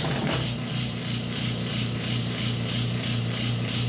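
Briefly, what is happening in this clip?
Whirlpool top-load washing machine draining and spinning its load.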